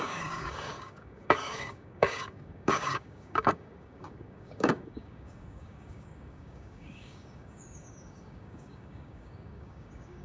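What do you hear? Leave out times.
Chopping.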